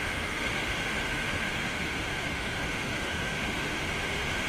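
Steady, even hiss at a low level, with no separate knocks, splashes or voices.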